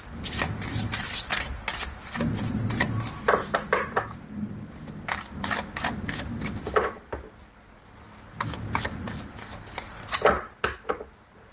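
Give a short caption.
A tarot deck being shuffled by hand, overhand, with many short, irregular snaps and taps of the cards over a low background rumble.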